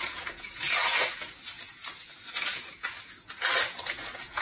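A small wrapped gift package being unwrapped by hand: its wrapping crinkles and tears in several short rustling bursts, the loudest about a second in.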